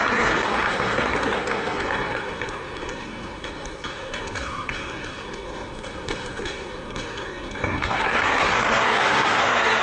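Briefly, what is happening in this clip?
Audience applauding in two swells.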